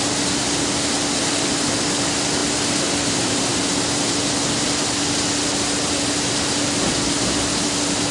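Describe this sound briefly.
Steady hiss of rain falling.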